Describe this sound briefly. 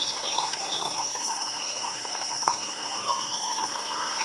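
Outdoor wildlife chorus: many short chirping calls over a steady high insect drone.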